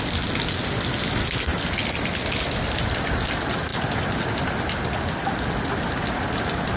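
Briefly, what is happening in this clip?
Moderate rain falling steadily, with scattered sharp ticks of individual drops striking close by.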